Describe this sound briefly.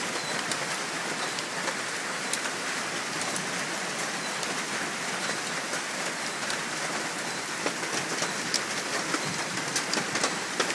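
Heavy rain and hail coming down hard: a dense, steady hiss with many sharp ticks of hailstones striking.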